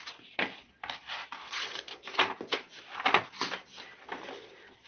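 Pages of a thick physics textbook being turned by hand: a string of short, irregular paper rustles and flicks.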